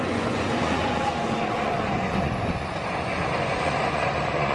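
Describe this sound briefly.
Volvo motor grader's diesel engine running under load as the machine drives, its revs rising and falling with a high whine that climbs and drops with them.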